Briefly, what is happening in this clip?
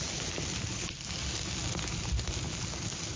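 Rack of ribs sizzling on a campfire grate over a burning wood fire, with a steady hiss and a few sharp pops from the fire.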